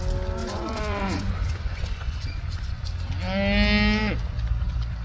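Beef cows mooing twice: a long moo that drops in pitch at its end, then a shorter, louder one about three and a half seconds in, over a steady low rumble.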